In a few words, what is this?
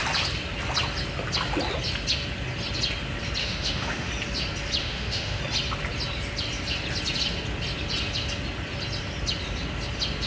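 bird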